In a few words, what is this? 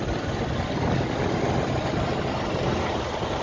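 boat engine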